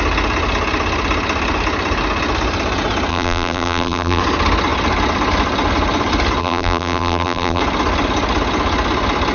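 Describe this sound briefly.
Swaraj 855 tractor's three-cylinder diesel engine running steadily at idle, heard close to the engine bay.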